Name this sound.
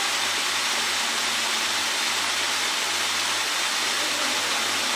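water spray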